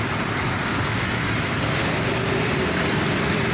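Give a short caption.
Road traffic.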